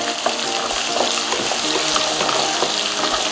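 Cubed potatoes, green chillies and curry leaves sizzling in oil in a nonstick pan while a spatula stirs them, with a few light taps. The chillies and curry leaves have just gone in and are frying.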